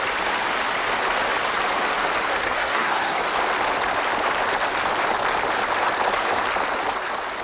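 Large audience applauding steadily, a dense crowd of clapping hands, fading down near the end.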